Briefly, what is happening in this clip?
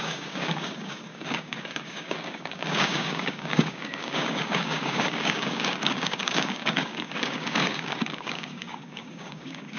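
Plastic potting-soil bag crinkling as it is handled.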